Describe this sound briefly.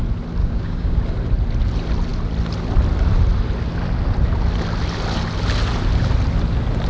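Motorboat engines running through rough water, with waves washing and splashing in several swells and heavy wind rumble on the microphone.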